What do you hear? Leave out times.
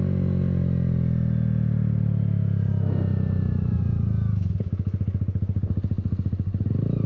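Kawasaki Z125's small single-cylinder four-stroke engine running at a steady speed under way.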